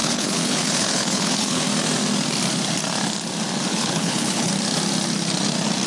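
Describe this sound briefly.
A pack of dirt-track racing karts with stock Briggs & Stratton Animal single-cylinder four-stroke engines running at race speed. Their overlapping engine notes rise and fall in pitch as the karts pass.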